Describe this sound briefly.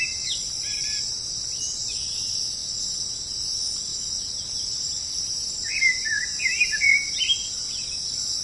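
Nature ambience: a steady high-pitched insect chorus.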